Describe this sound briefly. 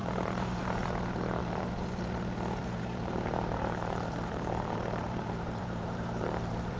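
Cessna 185 Skywagon floatplane's six-cylinder piston engine and propeller running steadily as it taxis on the water.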